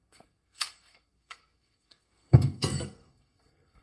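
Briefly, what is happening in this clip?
Scattered metal clicks and clanks as locking pliers grip and work the front pump of a 700R4 automatic transmission to pull it from the case.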